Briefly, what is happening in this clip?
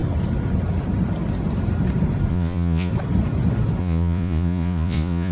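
Steady low outdoor rumble with a few scattered light clicks and taps.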